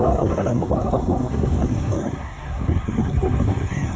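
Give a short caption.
Strong wind buffeting a phone's microphone, with surf breaking on a beach underneath.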